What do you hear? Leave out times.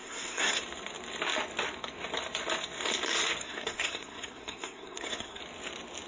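Plastic shrink wrap crinkling and tearing in irregular bursts as it is peeled off a paperback book, with a couple of sharp knocks.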